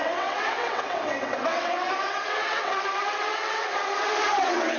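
Drag-racing motorcycle engine accelerating hard down the strip, its pitch climbing through each gear and dropping at the upshifts, about a second in and again near the end.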